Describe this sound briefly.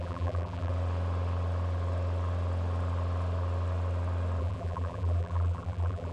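Small passenger ferry's engine running under way, a steady low drone heard from on board with water rushing along the hull.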